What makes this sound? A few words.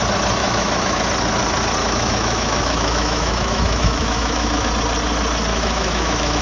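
tractor engine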